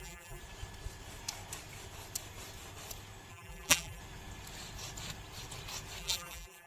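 Large curved knife working on a wooden chopping block while cutting an eel: faint scrapes and light taps, with one sharp knock about three and a half seconds in as a palm strikes the back of the blade and drives it into the block.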